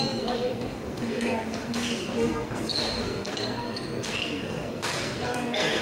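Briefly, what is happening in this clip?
Fencers' shoes squeaking with many short, high squeaks and feet thudding on the piste during footwork, over a low murmur of voices.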